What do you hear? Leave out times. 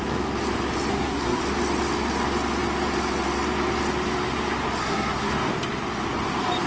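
Shantui DH17C2 bulldozer running under load while pushing sand: a steady engine rumble mixed with track and machinery noise.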